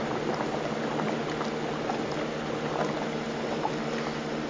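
Air bubbling up through water in an aquarium tank: a steady bubbling with scattered small pops, over a faint steady hum.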